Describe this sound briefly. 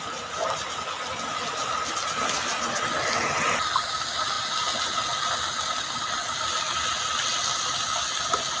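Sliced beef and vegetables sizzling on a hot grill pan, with scattered pops and clicks.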